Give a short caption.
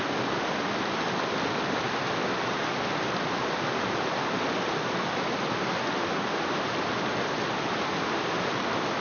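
Waterfall cascading over rock slabs: fast white water rushing steadily and evenly, with no breaks.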